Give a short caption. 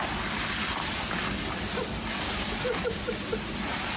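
Water spraying and rushing out around a blue suction hose into a septic tank opening, a steady noisy hiss, with the even hum of a running pump underneath and a few small knocks.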